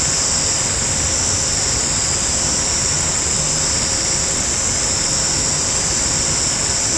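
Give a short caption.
A steady chorus of night insects, a high-pitched trilling that carries on without a break, with a slight pulsing.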